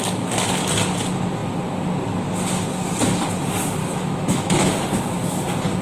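Cardboard carton being handled and set onto a shelf: light scuffs and clicks, with one sharp knock about four and a half seconds in, over a steady low hum.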